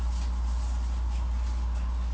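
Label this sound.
train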